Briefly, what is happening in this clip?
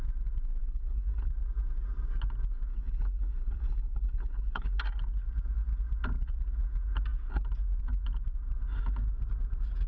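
Steady low rumble aboard a sport-fishing boat under way, from its engines and wind on the microphone, with a few short knocks and clicks scattered through.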